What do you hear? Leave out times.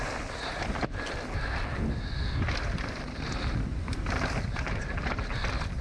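Wind buffeting the action camera's microphone on a fast mountain-bike descent, with the tyres rolling over dirt and loose rock and the Forbidden Supernought's frame and parts rattling and knocking over the bumps.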